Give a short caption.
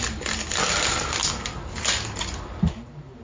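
Plastic wrapper of a Nerds Rope candy crinkling and tearing as it is pulled open by hand. A few scattered crinkles come first.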